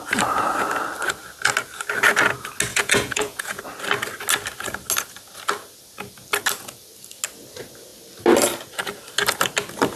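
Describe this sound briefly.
Irregular small clicks, taps and rattles of plastic and metal parts as a Stihl MS170 chainsaw's carburetor is worked off by hand.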